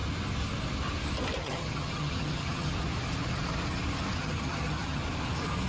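Steady low rumble of an idling car, heard from inside its cabin, with a brief faint click about one and a half seconds in.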